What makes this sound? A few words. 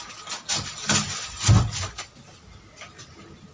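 kitchen items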